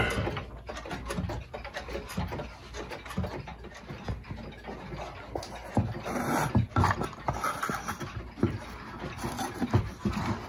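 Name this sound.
clock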